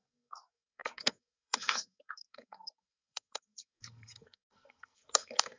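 Scattered clicks and knocks, with a short low hum about four seconds in: handling noise from a student's microphone being checked, heard over a video call.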